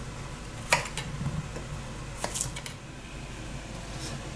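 A kitchen knife knocking a few times on a wooden chopping board while vegetables are cut, the sharpest knocks about a second and two and a half seconds in, over a steady low hum.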